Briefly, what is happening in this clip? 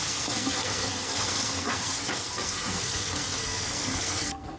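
Kitchen tap running steadily onto beans in a stainless-steel mesh strainer over a steel sink as they are rinsed, with a few light clicks.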